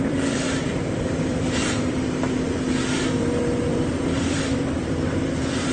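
Caterpillar hydraulic excavator's diesel engine running steadily as the machine digs, a constant low hum with a hiss that swells and fades about every second and a half.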